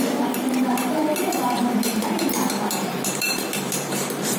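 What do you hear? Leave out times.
Metal wire whisk beating cake batter in a glass bowl.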